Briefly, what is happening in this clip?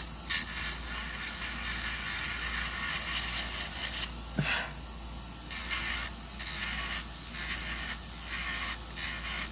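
Electric nail drill bit grinding down the thickness of an acrylic nail: a scratchy rasp that comes and goes in short strokes as the bit touches and lifts off the nail.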